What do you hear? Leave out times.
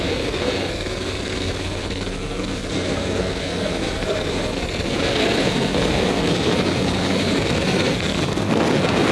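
Steady drone of a propeller jump plane heard from inside the cabin, with a loud rush of air.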